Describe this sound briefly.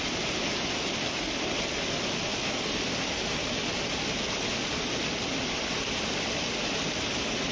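Garden fountain water splashing in a steady, unbroken rush.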